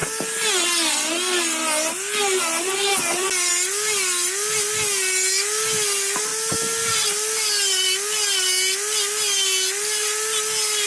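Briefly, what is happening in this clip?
Handheld electric sanding of bent plywood strips: a sander's motor whining, its pitch wavering up and down as it is pressed into the wood.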